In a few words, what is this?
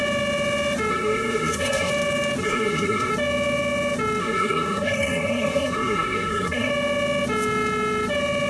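fire engine siren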